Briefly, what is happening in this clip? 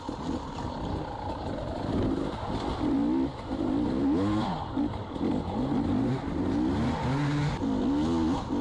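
KTM two-stroke dirt bike engine being ridden hard, its revs rising and falling constantly as the throttle is worked on and off.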